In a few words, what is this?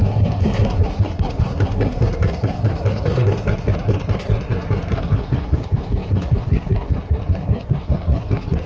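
stationary engine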